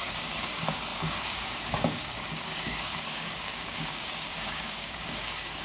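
Beef mince and ground spices sizzling in hot oil in a non-stick wok while a spatula stirs it, with a few short knocks and scrapes of the spatula against the pan.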